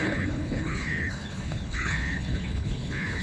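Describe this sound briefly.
Crows cawing, short harsh calls repeated at uneven intervals, over a low background rumble.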